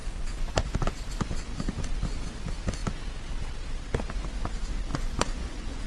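Black marker pen writing Japanese characters on a glossy white board: irregular short taps and scratches of the tip as each stroke is drawn, over a steady low hum.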